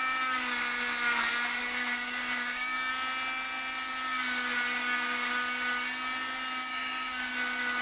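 Electric oscillating cast saw running with a steady whine as its round blade cuts along a fiberglass arm cast; the pitch dips briefly about three times as the blade bears into the cast.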